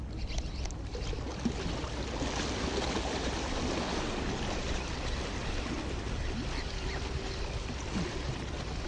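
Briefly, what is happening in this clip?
Wind buffeting the microphone in a steady low rumble, with water washing against shoreline rocks.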